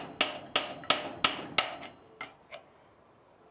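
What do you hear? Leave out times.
Hand hammer striking a chisel that is cutting out a square in a steel plate.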